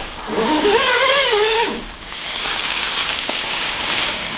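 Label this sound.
tent fabric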